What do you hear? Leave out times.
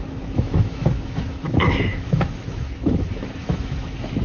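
Automatic tunnel car wash heard from inside the car.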